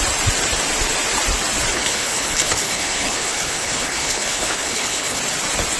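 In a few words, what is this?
rain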